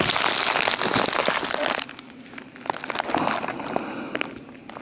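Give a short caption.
Black plastic hive wrap crinkling and rustling as it is pushed and handled, in two long spells of crackling.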